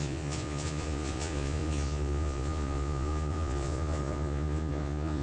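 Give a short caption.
Cabin noise on the lower deck of an Alexander Dennis hybrid double-decker bus: a steady low drone from the drivetrain and road.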